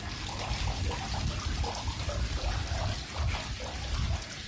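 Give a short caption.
Small courtyard fountain jetting water into a tiled pool.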